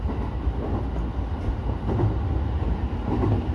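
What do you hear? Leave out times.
JR E231 series electric commuter train running at speed on single track, heard from inside the front car: a steady low rumble with repeated clicks of the wheels over the rail.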